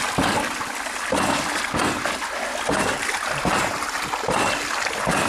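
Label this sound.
ram pump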